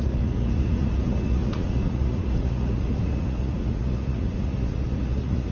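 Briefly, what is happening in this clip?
Steady loud roar of a commercial kitchen's ventilation fan, with a hum and a faint high whine. Over it come a couple of sharp clicks of a fork against a stainless steel mixing bowl as eggs are whisked.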